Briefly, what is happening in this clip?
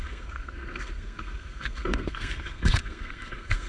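A small fibreglass trailer-sailer yacht under sail: water rushing along the hull and wind buffeting the deck-mounted microphone in a gusting rumble, with scattered knocks and slaps from waves against the hull.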